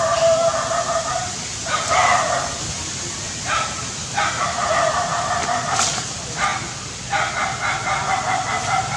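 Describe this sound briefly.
Baby macaque crying.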